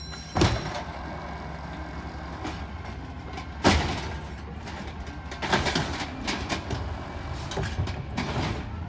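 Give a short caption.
Automated side-loader garbage truck emptying a curbside cart: the hydraulic arm lifts and shakes it with a run of sharp bangs and clatters, and its hydraulics whine up and down in pitch. The truck's diesel engine runs throughout.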